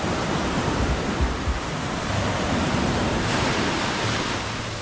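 Surf breaking and washing up over the sand in the shallows, a steady rushing wash of water, with wind rumbling on the microphone.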